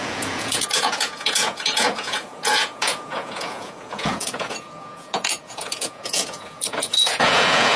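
Scattered metallic clanks and clicks as a red hydraulic bottle jack is handled and set inside an aluminium alloy wheel rim. Near the end a metal lathe running cuts in as a steady, loud machine noise.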